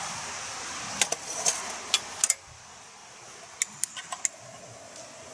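Metal clicks and rattles from a hurricane lantern's wire frame and glass globe being handled: two short clusters of sharp clicks, one about a second in and another near four seconds in. A steady hiss runs under the first clicks and stops about two and a half seconds in.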